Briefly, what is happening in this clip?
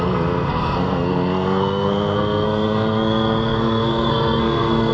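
Onboard motorcycle engine running at moderate revs under heavy wind rush on the microphone.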